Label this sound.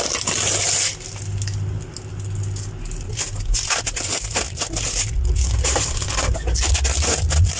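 plastic wrapper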